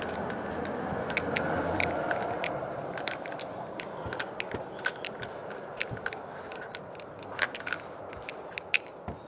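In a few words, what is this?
marker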